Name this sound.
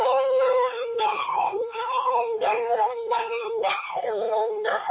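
dog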